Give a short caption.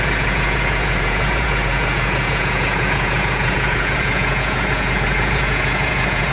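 Isuzu Elf NHR light truck's diesel engine idling steadily, heard from inside the cab and passenger compartment.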